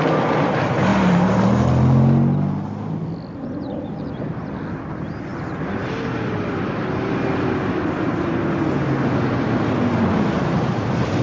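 A Ford Capri's engine running as the car drives up, its pitch rising about half a second in and then rising and falling. The engine settles into a steady idle near the end.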